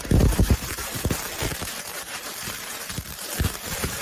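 Semi-automatic MIG welder's arc, set to maximum voltage and run without shielding gas, crackling and spitting steadily as the wire burns into a steel bar. A few loud pops come as the arc strikes in the first second.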